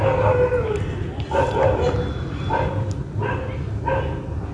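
Short high-pitched vocal calls repeating about once a second over the steady low rumble of a moving passenger train carriage.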